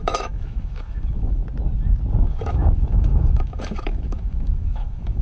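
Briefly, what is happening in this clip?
Metal hive tool scraping and clinking against a tin feeder can as it is pried up out of a wooden bee package, the can stuck where the bees have made it sticky.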